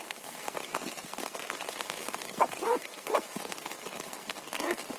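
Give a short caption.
Nylon sleeping bag rustling and scrunching as it is stuffed and squeezed down into its stuff sack.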